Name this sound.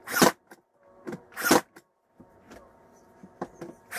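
nail gun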